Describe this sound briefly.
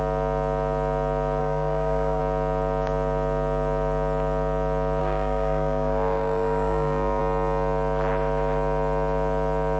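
Steady electrical mains hum, a constant low drone with a stack of even overtones that never changes in pitch or level.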